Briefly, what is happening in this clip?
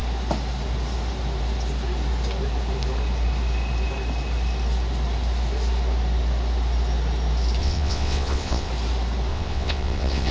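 Cabin noise of a JR West 221 series electric train running.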